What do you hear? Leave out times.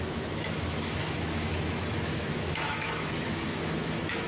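Chicken deep-frying in large woks of hot oil: a steady sizzle over a low rumble, with a few sharp metal clinks of a slotted spoon against the wok.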